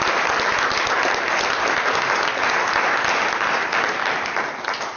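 Audience applauding, a dense clapping that holds steady and then dies away near the end.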